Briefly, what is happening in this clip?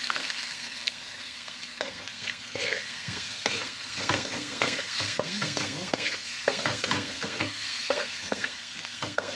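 Chopped onion and garlic frying in oil in a wok, sizzling while a metal spatula stirs and scrapes against the pan with frequent clicks.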